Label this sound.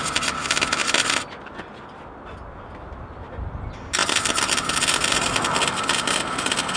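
welder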